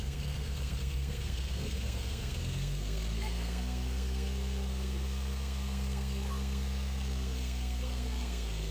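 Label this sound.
car engine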